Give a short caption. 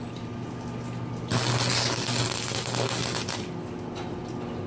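Stick (arc) welding: the arc crackles and sputters as the electrode burns.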